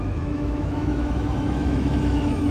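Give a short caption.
Mercedes-Benz Citaro city bus's diesel engine running as the bus drives past and pulls away: a steady low engine hum with faint whines that rise and fall.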